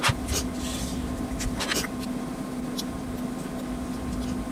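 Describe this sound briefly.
Marker pen drawing on graph paper.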